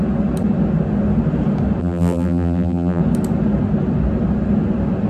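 Steady low rumble of a car, heard as cabin noise, with a couple of faint clicks.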